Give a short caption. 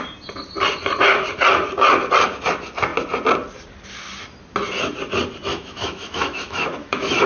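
Dried glue squeeze-out being scraped off the joints of a glued-up hardwood board, in irregular rasping strokes that come in bunches with short pauses.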